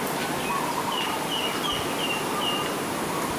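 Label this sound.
bird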